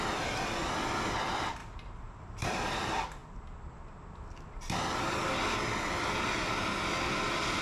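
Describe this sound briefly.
Handheld torch hissing in two long stretches as it heats the aluminum steering knuckle to expand the strut bore.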